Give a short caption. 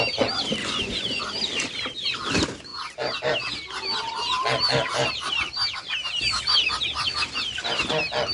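A poultry flock calling: chicks peeping constantly in quick high chirps.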